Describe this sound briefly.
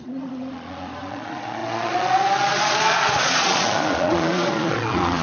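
Porsche 911 GT3 rally car's flat-six engine at full stage pace. The revs fall and rise sharply several times.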